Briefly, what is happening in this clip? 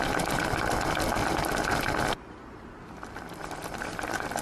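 Water boiling vigorously in the bottom compartment of a self-heating instant hot pot, heated by the flameless heat pack, a dense crackling bubbling.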